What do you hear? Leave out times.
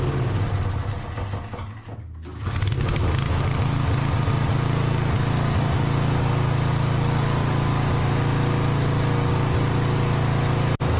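Toro TimeMaster push mower's Briggs & Stratton engine running at speed after starting.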